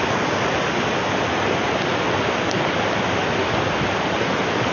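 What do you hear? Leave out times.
River water spilling over a low concrete weir and rushing through rocky rapids: a loud, steady rushing noise.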